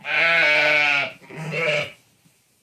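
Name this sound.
sheep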